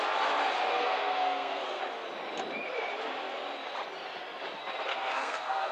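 Cabin sound of a Nissan 350Z rally car's V6 engine pulling at speed, with heavy road and tyre noise; the engine eases off in the middle and pulls harder again near the end.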